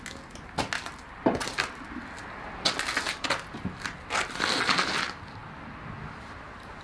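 A few footsteps and knocks on a gritty floor, then two longer scraping, crunching sounds as a man sits down heavily in a wooden armchair.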